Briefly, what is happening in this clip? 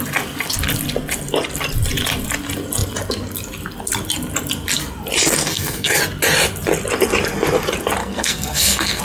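Close-miked eating sounds: wet chewing, smacking and sucking, with many small clicks as meat is bitten and pulled off a boiled pork backbone.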